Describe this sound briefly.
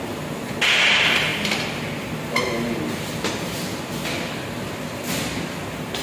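Gym equipment knocking: a few light knocks.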